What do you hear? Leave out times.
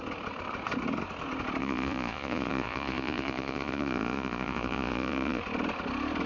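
Two-stroke 300 cc enduro motorcycle engine being ridden hard over rough ground. The revs rise and fall constantly in short blips and longer pulls, with some clatter from the bike.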